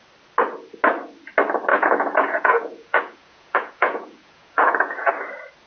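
Irregular sharp knocks and clatters, about a dozen, some ringing briefly, from kitchen things being handled around a metal baking pan on the stovetop, with a rattling scrape about four and a half seconds in.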